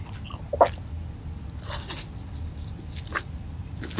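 Crispy crumb-coated fried chicken drumstick dipped in sauce, then bitten and crunched close to the microphone, in a few short separate crackles.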